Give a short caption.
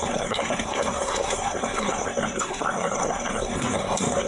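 A meat stew bubbling at a steady boil in a steel pot on a gas stove, with liquid sloshing as broth is ladled out and the meat is stirred.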